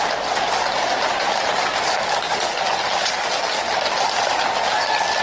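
Many shod cavalry horses' hooves clattering on a tarmac road as a mounted troop passes close by, the strikes overlapping irregularly.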